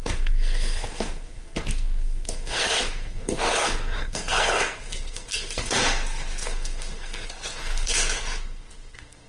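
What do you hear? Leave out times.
Sticky lint roller rolled over a cloth mat.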